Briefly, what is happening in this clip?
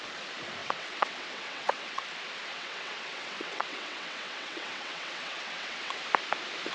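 Steady rain hissing, with scattered single drops ticking sharply at irregular moments.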